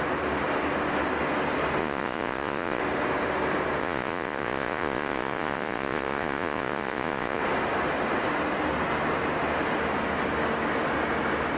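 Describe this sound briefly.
Vertical wind tunnel running: the steady rush of high-speed air and the drone of its big fans, with a few constant tones riding on the noise.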